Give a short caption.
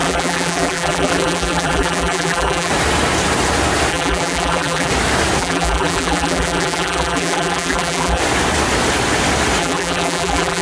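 Heavy rain falling steadily on a flooded paved courtyard, with streams of water pouring off the edge of an overhead roof.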